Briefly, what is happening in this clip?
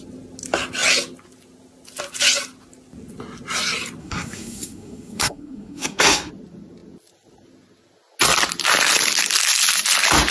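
Kitchen food-prep handling noises.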